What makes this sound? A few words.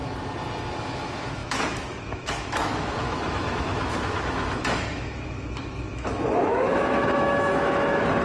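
lathe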